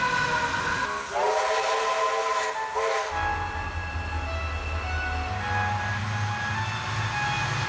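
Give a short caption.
Diesel locomotives running past.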